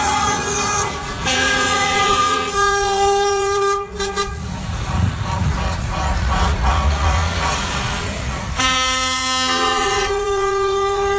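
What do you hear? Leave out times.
Lorry air horns sounding a series of long blasts, several notes at once, as trucks drive past.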